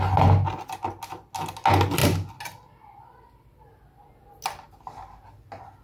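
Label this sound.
hand tools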